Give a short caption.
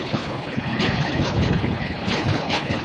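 Freight train of loaded oil tank wagons passing at close range: a steady rumble of the wagons, with wheels clicking and clacking over the rail joints in repeated groups. A faint steady high whine runs underneath.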